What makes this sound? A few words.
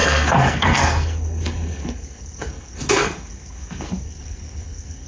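water tap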